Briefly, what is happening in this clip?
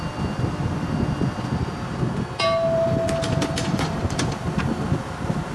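Hammer blows on a truck tire and its steel rim.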